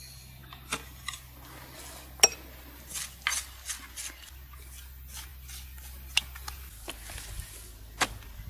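Light clicks and clinks of a knife against a metal platter as a stack of thin qutab flatbreads is cut, scattered irregularly with one sharper click about two and a half seconds in; a low steady hum runs underneath.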